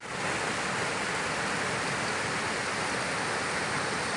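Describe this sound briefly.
Pampa river water rushing steadily over shallow rapids and flood debris, a continuous rushing noise.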